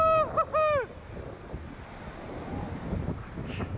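Surf surging and washing over a rock ledge, with wind buffeting the microphone. Over the start, a man's long, high yell holds steady, breaks up and falls away about a second in.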